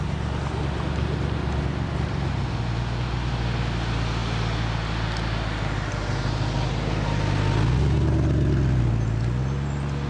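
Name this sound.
car engine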